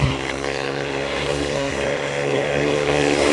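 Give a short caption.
Merco 61 two-stroke glow engine of an RC speed boat running at speed, getting louder and fading again several times as the boat passes near and away.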